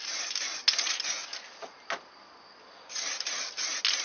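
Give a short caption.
Hand sanding of a die-cast model car body.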